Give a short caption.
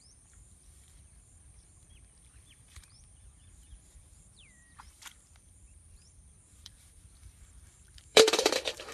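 Outdoor field ambience.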